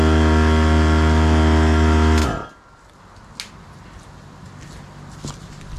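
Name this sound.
hum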